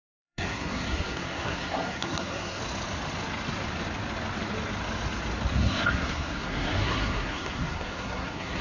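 Street noise with a small van's engine running at low speed as it pulls slowly forward, and one short sharp sound about five and a half seconds in.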